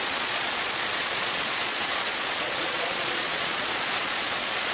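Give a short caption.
Waterfall: thin streams of water falling down a rock face and splashing below, a steady, even rush.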